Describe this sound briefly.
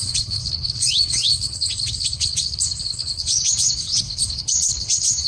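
Sunbird calls.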